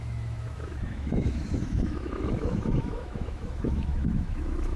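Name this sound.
growl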